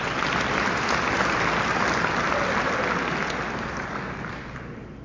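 Audience applauding, full for the first few seconds and then dying away near the end.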